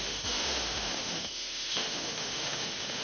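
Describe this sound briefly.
Handheld marble cutter, an angle-grinder-type tool with a cutting disc, sawing through a marble countertop slab to cut out an opening.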